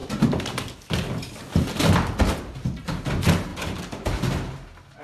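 Drywall being smashed and torn off wooden wall studs: a rapid, irregular run of thuds, cracks and crashes as slabs of gypsum board break and fall.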